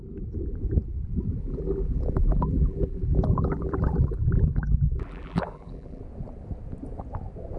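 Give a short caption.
Flowing stream water heard through an underwater GoPro housing.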